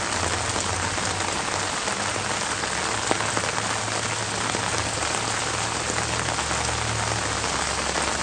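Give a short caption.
Steady rain falling on the leaves of an apple tree.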